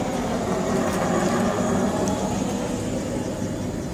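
Low, steady rumble of a vehicle going by, swelling slightly about two seconds in and easing off.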